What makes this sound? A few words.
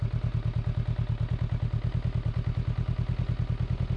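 motorcycle engine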